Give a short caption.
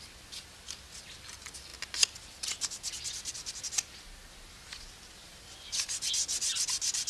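Hand-sanding a wooden slingshot fork with a small piece of sandpaper: rapid rubbing strokes in three long runs, separated by quieter pauses with a few light clicks.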